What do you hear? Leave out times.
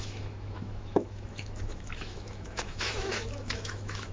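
Close-miked eating sounds: biting into and chewing mouthfuls of roast meat, with many short sharp clicks and smacks, and meat being torn apart by gloved hands. A steady low hum runs underneath.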